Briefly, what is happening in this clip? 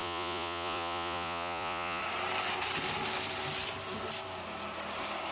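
Hart vacuum cleaner running steadily while it sucks up small beads and balloon debris, which click and rattle as they are pulled through the floor head into the canister.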